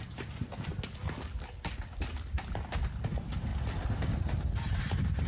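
Horse hooves striking packed dirt in a quick, even run of clip-clops as the horse is ridden at its ambling revaal gait. A motorcycle engine rumbles, growing louder over the last couple of seconds.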